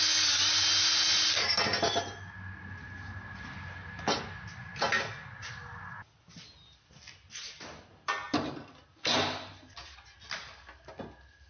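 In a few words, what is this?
cordless drill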